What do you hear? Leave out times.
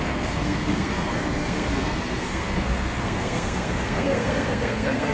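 Steady city street background: traffic rumble with faint voices of passers-by.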